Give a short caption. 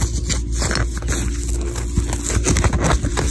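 Handling noise: irregular rustling and crinkling with scattered sharp clicks.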